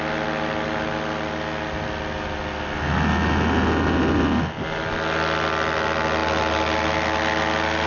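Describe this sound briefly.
Paramotor engine and propeller running at a steady pitch in flight.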